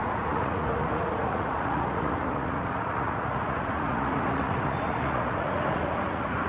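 Steady, loud rushing engine noise with faint drifting tones beneath it, without a clear start or stop.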